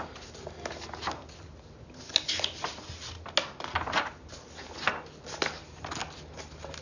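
Pages of a thick softcover workbook being flipped by hand one after another: a string of short, irregular paper swishes and flaps.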